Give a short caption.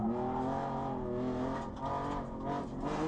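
Ford SVT Contour's cammed 2.5-litre V6, heard from inside the cabin, revving up and down again and again as it is driven hard through an autocross course, with tyres squealing at times.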